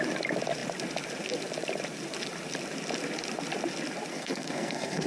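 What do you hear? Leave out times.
Underwater sound through a submerged GoPro: water sloshing and gurgling around the camera, with scattered sharp clicks throughout.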